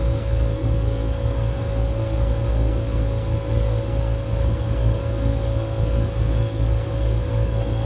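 Steady low machine hum with a faint, even higher tone above it.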